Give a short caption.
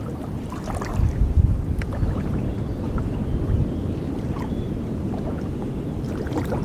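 Outdoor ambience of wind rumbling on the microphone over calm, shallow lagoon water, with a few faint clicks.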